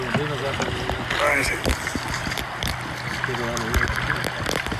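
Voices talking over the steady rush of a flowing river, with a few sharp knocks.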